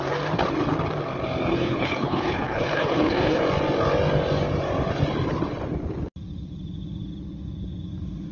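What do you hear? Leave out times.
Off-road 4x4 trials buggy engine revving hard under load on a hill climb.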